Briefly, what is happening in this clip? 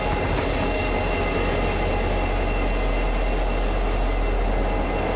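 Norfolk Southern helper diesel locomotives passing directly beneath: a loud, steady engine rumble with several steady high-pitched whining tones over it.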